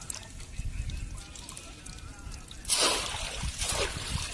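Water trickling and splashing as a bamboo fish trap is lifted off a pot crowded with live small fish, with a louder burst of splashing a little past halfway.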